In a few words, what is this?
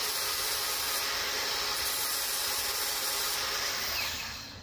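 angle grinder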